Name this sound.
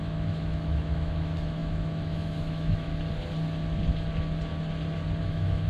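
pump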